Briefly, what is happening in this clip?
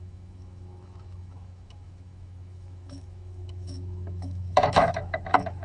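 Fishing pliers and a lure's hooks clicking and jangling as the hooks are worked free of a bass's mouth: a few faint clicks.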